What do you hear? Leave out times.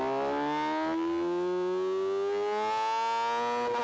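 Motorcycle engine heard from an onboard camera, opening up hard out of a corner.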